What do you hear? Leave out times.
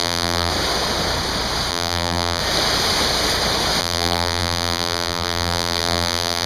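Steady rush of wind and water from a boat under way, with wind buffeting the microphone.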